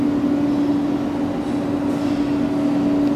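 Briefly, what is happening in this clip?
Steady drone of factory machinery.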